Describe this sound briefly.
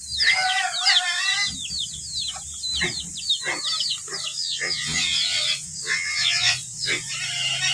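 Outdoor morning bird chorus: many birds chirping rapidly in short falling notes, with domestic chickens clucking among them.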